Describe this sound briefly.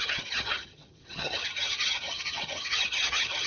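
Axe puck sharpening stone rubbed briskly back and forth along a smooth wooden axe handle, a continuous rasping scrape of stone on wood that roughens the sanded handle to give it grip again.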